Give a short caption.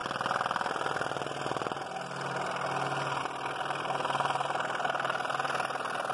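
Scroll saw running with a number 3 blade cutting through two taped-together layers of quarter-inch wood: a steady mechanical running sound with a constant low hum throughout.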